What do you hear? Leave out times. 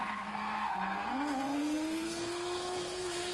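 Drift car's engine held at high revs while its rear tyres spin and screech through a long smoky slide.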